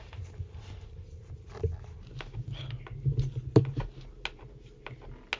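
A person shifting on a chair with hands tied behind it: faint scattered clicks and rustling over a low steady hum.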